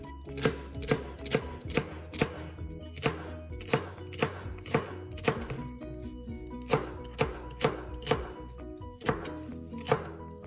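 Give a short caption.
Chef's knife chopping celery stalks on a plastic cutting board.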